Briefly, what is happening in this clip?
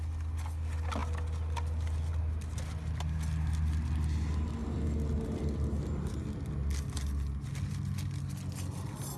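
Cardboard and paper packaging rustling as new ceramic brake pads and their small metal hardware clips are unpacked.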